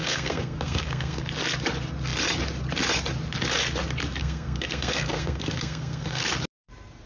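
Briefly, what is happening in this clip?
Hand-kneaded slime crackling and popping: soft pink slime stretched and squeezed with a dense run of sticky clicks over a low steady hum.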